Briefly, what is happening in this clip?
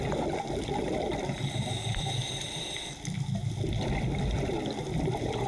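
Scuba diver breathing through a regulator underwater: a short hiss on each inhale.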